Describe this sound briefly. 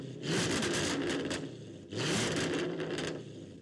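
Jaguar F-Type's supercharged 5.0-litre V8 through a Capristo valved exhaust with the valves open.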